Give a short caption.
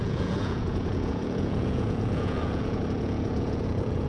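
Off-road vehicle engine running through a trail ride, its revs rising and falling again and again.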